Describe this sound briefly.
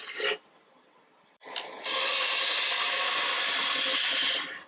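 A turning gouge cutting green, spalted aspen spinning on a wood lathe. The cutting runs in several passes broken by short pauses.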